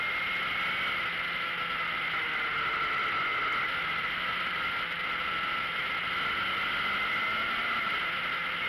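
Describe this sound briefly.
Yamaha XJR motorcycle's inline-four engine running at a steady cruise, heard on board over a continuous rush of wind. The engine note drifts gently, rising briefly a couple of times.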